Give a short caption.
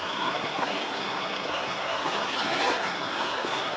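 Floodwater over a road flowing steadily, an even rushing sound.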